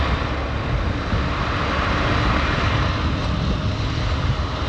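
Steady rush of wind and road noise on the microphone of a moving motorcycle, with no sudden events.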